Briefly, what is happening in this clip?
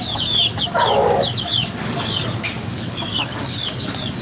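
Chicks peeping rapidly and continuously.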